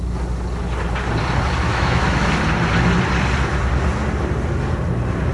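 A convoy of military trucks driving past, a steady low engine rumble with road hiss that swells slightly after a couple of seconds.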